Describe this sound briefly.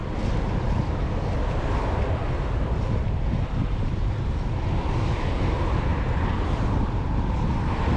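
Steady wind noise buffeting the microphone of a camera riding on a moving bicycle, over the sound of city road traffic.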